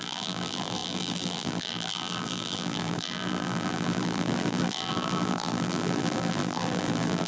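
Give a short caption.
Kitchen clatter: repeated sharp knocks and metal clanks over a steady low hum.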